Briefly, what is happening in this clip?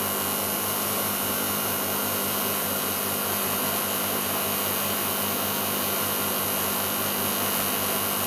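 TIG welding arc burning continuously: a steady hiss with a constant hum, unbroken throughout.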